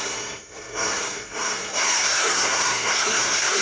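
Electric drill boring a 6 mm hole into a VW engine case's oil gallery plug to extract it, run slowly. It starts in short bursts, then runs steadily and louder from about two seconds in.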